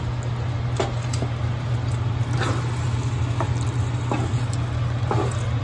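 Wooden spoon stirring a thick, watery vegetable bhaji mash in a cast-iron skillet: wet squelching with occasional knocks of the spoon on the pan, the sharpest about a second in. A steady low hum runs underneath.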